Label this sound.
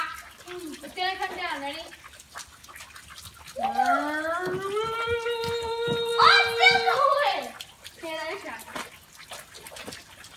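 voice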